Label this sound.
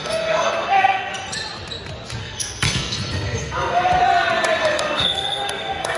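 ball bounce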